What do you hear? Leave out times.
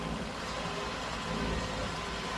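Compact tractor engine running steadily while the tractor is driven.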